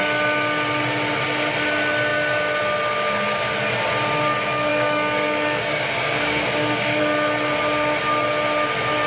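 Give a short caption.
CNC router spindle carving wood: a steady high whine over the cutting noise, its tones coming and going as the bit's load changes.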